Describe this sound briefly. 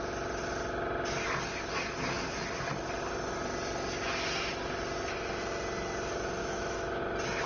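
Steady hiss of air with a steady machine hum beneath it, from the CNC plasma cutting setup with the torch not firing.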